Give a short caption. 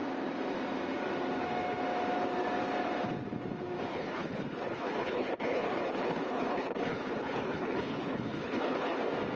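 Passenger trains running through a station: a regional multiple unit pulling in and a train passing close by on the nearer track, with a steady rumble and a whine.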